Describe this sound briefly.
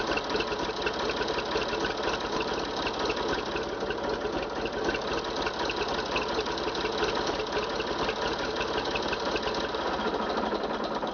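Ursus 3514 tractor's diesel engine idling with a steady, fast, even clatter.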